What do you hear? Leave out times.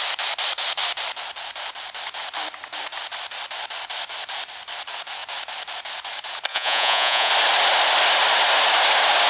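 Spirit box sweeping through radio stations.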